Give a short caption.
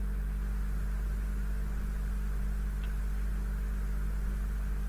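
A steady low hum at an even level, with a few faint light ticks over it.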